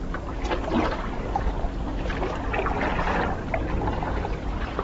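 Small sea waves lapping and sloshing gently against shoreline rocks, an irregular watery splashing with small crackles.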